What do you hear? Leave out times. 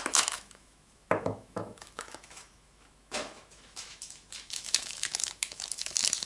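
Thin plastic film wrapper on a bar of soap being crinkled and torn open by hand.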